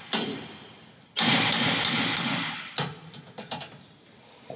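Hammer blows on metal, striking the steering knuckle to shock the track rod end's tapered stud free: one blow, then a quick run of four about one and a half seconds in, one more about three seconds in, then a few light metallic clicks.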